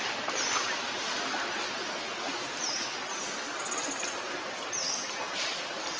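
Outdoor forest ambience: a steady hiss of background noise, with a bird giving a short high call three times, about every two seconds, and a brief rapid high trill about four seconds in.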